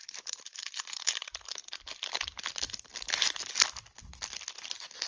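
A Topps Chrome baseball card pack's foil wrapper being torn open and crinkled in the hands: a dense, irregular run of sharp crackles.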